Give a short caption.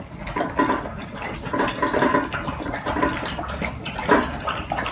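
Dogs eating from stainless steel bowls on a tiled floor: many small wet clicks and crunches of chewing and licking, with a few louder clanks against the bowls.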